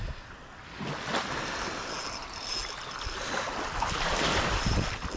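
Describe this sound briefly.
Small waves lapping and washing onto a sandy beach at the water's edge, with wind buffeting the microphone in low gusts.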